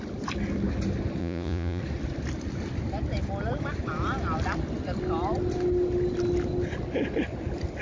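Wind noise on the microphone over water splashing and washing around a small wooden boat being paddled across a river. Faint distant voices come in the middle, and there is a short laugh near the end.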